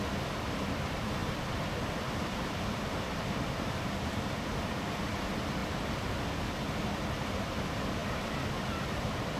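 Waterfall pouring into its pool: a loud, steady rush of falling water.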